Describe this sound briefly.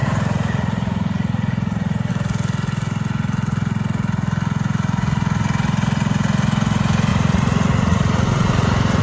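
John Deere 110 garden tractor's single-cylinder engine running steadily as the tractor is driven.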